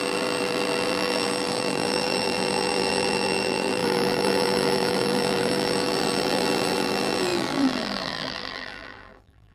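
Wagner Airless Sprayer Plus electric pump motor running with a steady, pretty noisy whine while pumping water. About three-quarters of the way through it is switched off and runs on briefly, its pitch falling as it winds down and stops.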